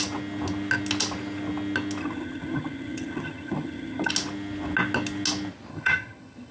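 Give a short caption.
Front-loading washing machine tumbling two jackets in heavy suds: a steady motor hum as the drum turns, with many sharp clicks and knocks from the tumbling laundry.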